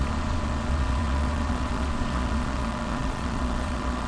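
Steady electrical hum and hiss with a low rumble and a few constant tones, unchanging throughout.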